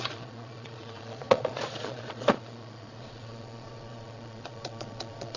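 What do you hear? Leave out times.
Typing on computer keyboard keys.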